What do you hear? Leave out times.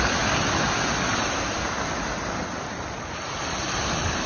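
Small sea waves breaking and washing over a pebbly, rocky shore, the surf swelling and easing in slow surges, with gusts of wind rumbling on the microphone.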